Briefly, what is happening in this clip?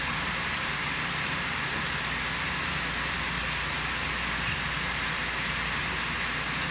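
Steady background hiss with a low hum, like a fan running.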